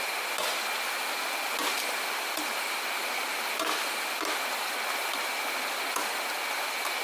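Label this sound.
wood chopping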